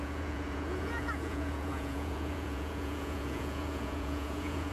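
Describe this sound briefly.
A fire engine's motor running steadily at a constant speed while its pump feeds the hoses, a continuous low drone with a steady hum above it. People's voices talk over it on and off.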